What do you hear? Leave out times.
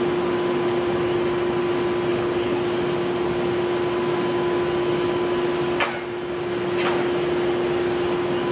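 Komatsu PC 490 long-reach demolition excavator running steadily at working revs, its diesel engine and hydraulics giving a constant droning hum with a steady whine in it.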